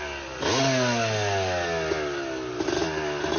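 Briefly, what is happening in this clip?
2005 Yamaha YZ250 single-cylinder two-stroke engine being blipped while the bike stands still.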